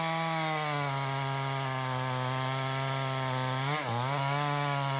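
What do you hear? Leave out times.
Chinese-made chainsaw cutting through mahogany wood under full throttle, its engine note sagging again and again as the chain loads up in the cut and rising back as it clears.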